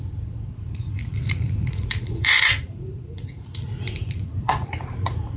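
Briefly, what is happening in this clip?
Hollow plastic toy fruit pieces handled: light plastic clicks and rubbing.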